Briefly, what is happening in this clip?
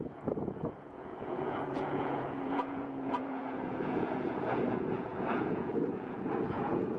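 Twin-engine Beechcraft King Air turboprop passing low overhead on approach with its gear down. Its engines and propellers make a steady rushing noise.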